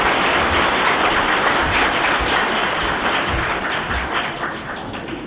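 Audience applauding, a dense mass of clapping that thins out and fades near the end.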